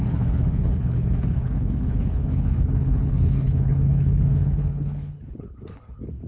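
Engine and road noise of a moving car heard from inside the cabin, a steady low hum. About five seconds in it drops away to much quieter sound with faint knocks.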